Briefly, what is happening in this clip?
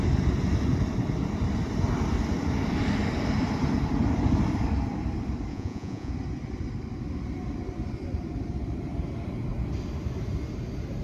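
Boeing 767-300 freighter's twin turbofan jet engines at high power, moving past.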